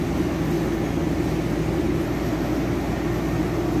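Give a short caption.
Steady low mechanical hum.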